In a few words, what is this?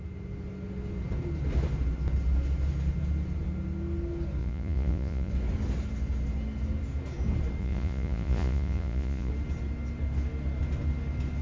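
bus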